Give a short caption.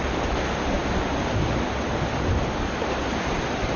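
Whitewater rapids rushing steadily around an inflatable raft, an even wash of churning river water.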